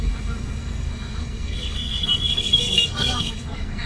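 Steady low rumble of the car's engine and road noise, heard from inside the cabin while driving slowly. A high, steady tone sounds for about a second and a half past the middle, and a brief voice is heard near the end.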